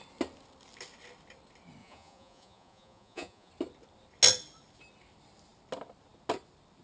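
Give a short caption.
Sharp metallic clinks and clicks of a lug wrench fitted and worked on the lug nuts of a minivan's rear wheel, coming irregularly.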